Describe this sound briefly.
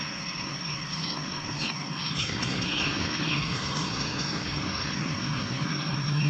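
Outdoor ambience at a treetop nest: a steady high-pitched whine runs throughout, with many scattered short chirps of small birds and a low rumble underneath.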